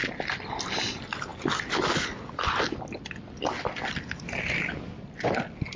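Chicken wings being bitten and chewed off the bone without hands: irregular wet smacks and clicks of mouths on meat.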